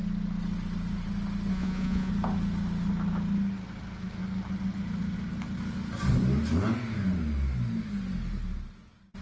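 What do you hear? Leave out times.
Honda Civic FN2 Type R's four-cylinder engine running at a steady idle.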